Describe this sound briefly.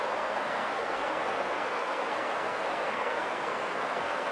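River water rushing steadily over rocks in a shallow riffle, an even, unbroken hiss.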